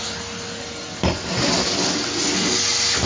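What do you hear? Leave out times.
Henry vacuum cleaner running: a steady suction hiss with a faint steady whine.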